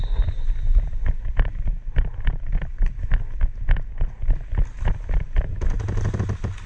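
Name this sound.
footsteps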